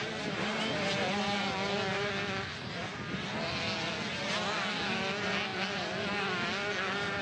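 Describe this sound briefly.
A field of motocross bikes racing on a sand track, several engines revving at once, their pitches rising and falling constantly and overlapping as riders work the throttle through the turns and over the dunes.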